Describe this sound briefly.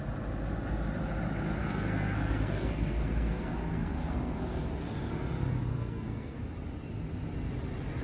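Street traffic: cars and motorbikes running and passing.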